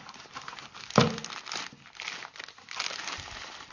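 Crinkling, rustling handling noise of the monopod and its packaging being handled, with one sharp knock about a second in.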